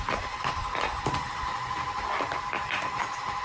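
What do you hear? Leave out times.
Scattered sharp plastic clicks and knocks as plugs and a power strip are handled and set down on concrete, about eight in all.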